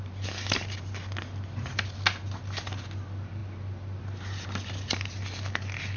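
Paper pages of a printed user manual and folded leaflets rustling and crinkling as they are handled and flipped, in two spells with sharp crisp snaps of paper. A steady low hum runs underneath.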